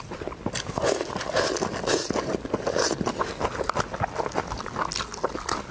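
Close-miked eating sounds: wet chewing and lip smacking on braised meat, mixed with the tearing of meat and the crinkle of thin plastic gloves as it is pulled apart by hand. Many small irregular clicks, with no steady rhythm.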